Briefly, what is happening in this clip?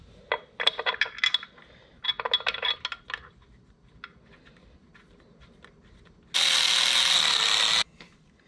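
Handling noises as rubber breather hoses are pushed through grommets in a motorcycle air cleaner backing plate.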